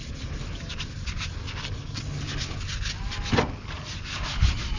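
A sponge scrubbing back and forth in quick repeated strokes on a truck's body panel, rubbing off old dried adhesive left by removed lettering. A steady low rumble runs underneath, and one stroke about three and a half seconds in is sharper and louder than the rest.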